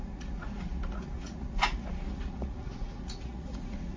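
Irregular light clicks and taps of oil-painting brushes and tools being handled, the strongest a little under two seconds in, over a steady low room hum.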